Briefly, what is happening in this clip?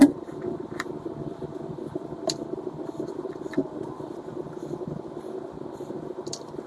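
A few sharp clicks and clinks of small metal car parts being handled.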